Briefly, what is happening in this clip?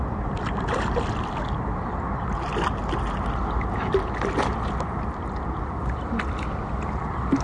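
Water sloshing with small, irregular splashes as a hooked carp is played in close to the bank toward a landing net.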